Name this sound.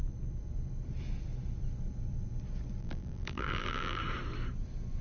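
breathing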